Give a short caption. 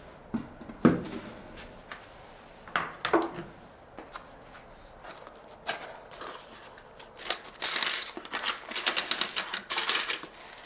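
Hands unpacking and assembling a stainless steel pot lid organizer.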